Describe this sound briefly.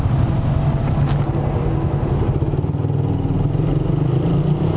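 Suzuki Raider 150R's single-cylinder four-stroke engine running steadily at low speed, a low drone echoing off the concrete of an underground car park.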